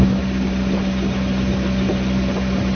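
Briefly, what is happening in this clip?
Engine of a motorized wooden river boat running steadily under way, with water hissing along the hull.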